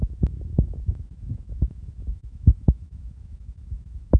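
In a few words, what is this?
handling noise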